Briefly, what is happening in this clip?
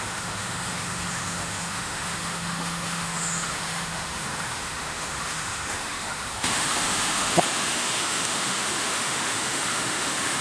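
Mountain stream running over rocks and small cascades.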